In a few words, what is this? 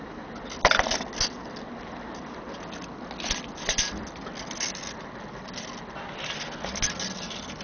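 clock parts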